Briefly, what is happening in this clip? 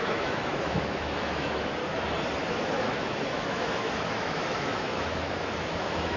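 Steady background noise of a large, busy exhibition hall: an even hum of ambient crowd and room noise with no distinct events.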